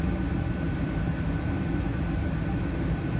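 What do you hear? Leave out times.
Steady cabin noise of a Boeing 747-400 in climb, heard inside the cabin over the wing.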